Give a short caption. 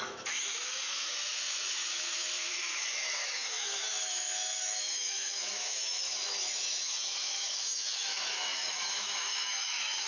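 Angle grinder cutting steel. After a few handling knocks.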